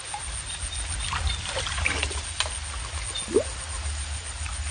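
Low rustling and splashing of someone wading through wet grass and mud, under a steady high pulsing insect trill. A few faint short rising chirps, one a little louder about three and a half seconds in.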